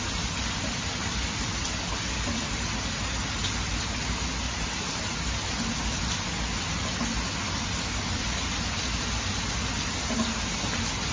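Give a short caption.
Steady rain falling on grass and open water.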